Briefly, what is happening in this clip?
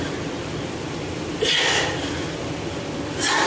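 A man breathing hard through a set of dumbbell deadlifts.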